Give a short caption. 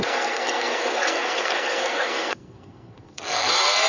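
Oscillating multi-tool running unloaded with a blade fitted.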